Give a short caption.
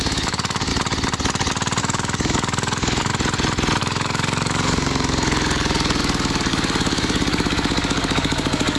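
Turbocharged single-cylinder tractor diesel engine running with a rapid, even firing beat.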